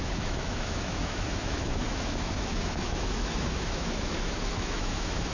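Steady rush of falling water from a waterfall and rocky stream: an even, unbroken hiss.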